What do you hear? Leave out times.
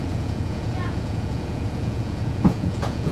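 Cummins ISL9 diesel engine of a 2011 NABI 40-SFW transit bus running with a steady low rumble, heard from inside the bus.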